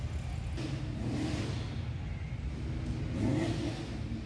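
Car engines rumbling as classic cars drive slowly past, a 1950s sedan and then a Fox-body Ford Mustang convertible; an engine revs up briefly about three and a half seconds in.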